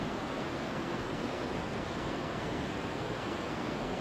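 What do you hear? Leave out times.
Water rushing steadily and loudly through a reservoir spillway as the full tank overflows.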